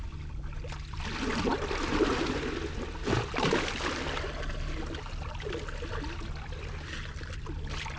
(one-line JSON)
{"title": "Novigrad, Croatia - lyrics of concrete stairs and sea wave waters", "date": "2015-07-18 23:16:00", "description": "as water is almost everything we are, dynamics of solid and fluid is there somewhere in between all the time", "latitude": "45.31", "longitude": "13.56", "timezone": "Europe/Zagreb"}